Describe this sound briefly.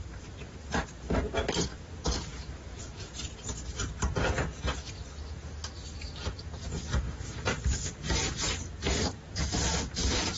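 Cardboard jigsaw puzzle pieces being handled.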